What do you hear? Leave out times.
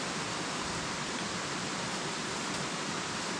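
Steady rushing of a shallow stream running over rocks.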